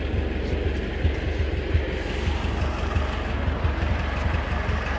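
A 1956 Ferguson TO35 tractor's four-cylinder engine running with a steady low pulse as the tractor rolls slowly forward.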